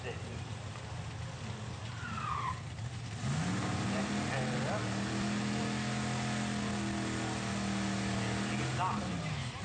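Ford Mustang GT V8 held at high revs through a burnout, with the rear tyres spinning and squealing. The revs climb about three and a half seconds in, hold steady, and drop off near the end.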